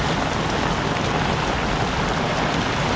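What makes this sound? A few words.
rain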